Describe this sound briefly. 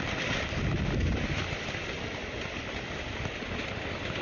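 TNT Short Stack firework fountain spraying sparks with a steady hiss.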